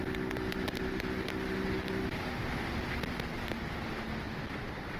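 Brixton Rayburn motorcycle engine running at a steady cruise, with heavy wind noise on the camera microphone. About halfway through, the engine note falls away to a weaker, lower tone, leaving mostly wind noise.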